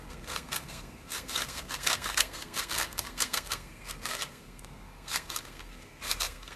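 Yuxin Little Magic 7x7 M magnetic speedcube being turned by hand, its plastic layers clicking into place in quick irregular runs with a short lull before the end. The cube is new and tightly tensioned straight out of the box.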